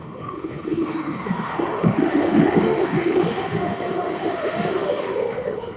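Fendt tractor's diesel engine running under load while it tows a combine harvester. It builds up about half a second in and then holds steady.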